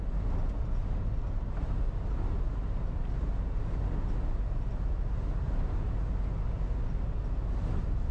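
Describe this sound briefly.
Cab interior of a MAN TGX lorry cruising on a wet motorway: a steady low drone from the diesel engine and the tyres on the wet road.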